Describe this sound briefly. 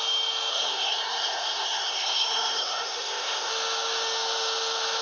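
DeWalt compact router with a straight-cut bit running and cutting through acrylic sheet with a whining, rasping ruckus.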